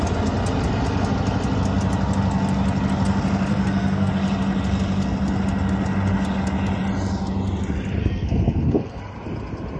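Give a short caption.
Diesel freight locomotives passing, their engines running with a steady low drone.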